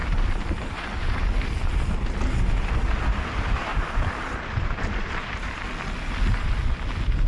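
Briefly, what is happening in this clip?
Mountain bike rolling fast down a dry dirt and gravel singletrack: wind buffeting the microphone over a steady crunch and patter of knobby tyres on loose dirt, with irregular small rattles and knocks as the bike goes over bumps and rocks.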